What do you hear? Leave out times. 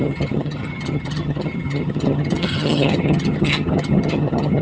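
Heavy diesel engine idling steadily, with scattered metallic clanks from chains and fittings being handled and a repeating short high-pitched beep.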